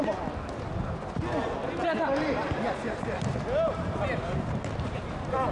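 A football kicked and passed on an artificial-turf minifootball pitch: a few sharp thuds of boot on ball, spread over several seconds, among players' shouts.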